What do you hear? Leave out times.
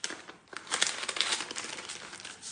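Baking paper and disposable plastic gloves crinkling and rustling as the paper is lifted to fold a sheet of dough over its filling.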